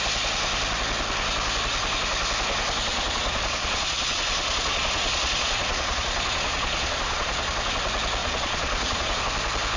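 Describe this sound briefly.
Bell 212 twin-turbine helicopter running on the ground, loud and steady: its two-blade main rotor beats in a fast, even thump over a constant high turbine whine.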